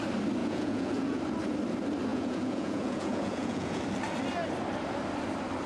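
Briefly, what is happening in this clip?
A Konstal 105N-type tram runs along street-embedded track past the camera.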